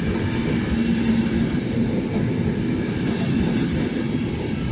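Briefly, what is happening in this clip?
Intercity Notte night train's couchette and sleeper coaches rolling past at speed: a steady rumble of wheels on rail.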